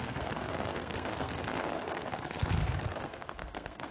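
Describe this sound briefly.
Italian ground fireworks battery (batteria alla bolognese) firing: a dense, continuous crackle of rapid bangs, broken by several heavier booms.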